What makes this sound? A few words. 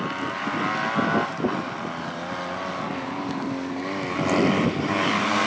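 rally car engine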